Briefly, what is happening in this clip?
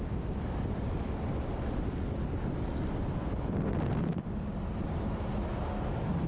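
Wind rushing over the microphone at an open window of a vehicle driving at highway speed, with steady road and engine noise underneath.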